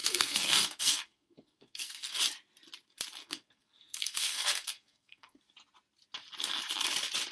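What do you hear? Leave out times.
Wrapping paper being torn and crinkled by hand in several bursts.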